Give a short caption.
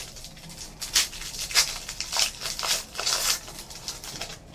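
A pack of 2015 Panini Diamond Kings baseball cards being torn open by hand.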